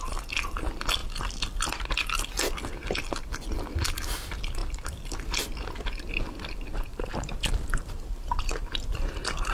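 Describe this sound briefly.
Close-miked ASMR eating: a person biting and chewing pieces of saucy braised food, with many short crunches and clicks.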